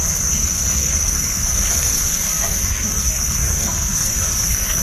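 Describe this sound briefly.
Steady insect chorus, a continuous high chirring of crickets, over a low steady rumble.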